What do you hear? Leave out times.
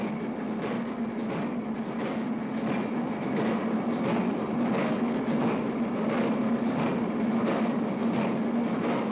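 Concrete mixing machines running.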